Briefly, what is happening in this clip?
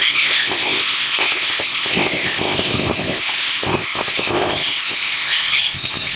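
Nesting colony of birds crying out continuously, many overlapping calls at once: the birds are screaming at people walking among their nests.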